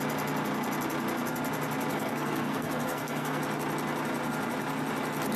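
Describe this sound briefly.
Drill press motor running steadily while its bit drills a 3/16-inch through hole in a wooden dowel.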